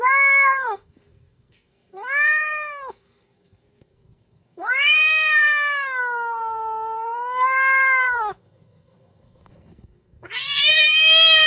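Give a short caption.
Domestic cat meowing.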